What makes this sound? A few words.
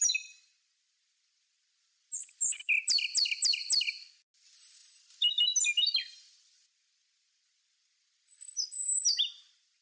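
songbird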